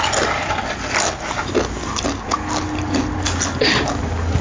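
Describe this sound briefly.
Tortilla chips being bitten and chewed, a series of short crisp crunches at irregular intervals.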